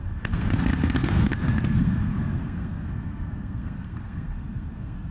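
Aerial fireworks display: a quick run of crackling pops from bursting shells about half a second in, lasting over a second, over a low rumble that slowly fades.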